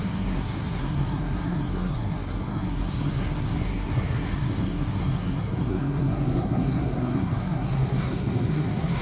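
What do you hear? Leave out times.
Sewer jetting truck's engine running steadily, driving its high-pressure water pump while a grease-blocked drain line is jetted.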